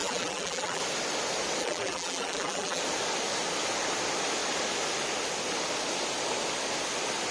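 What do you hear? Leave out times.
Mountain river rushing over boulders in white-water rapids: a steady, even rush of water.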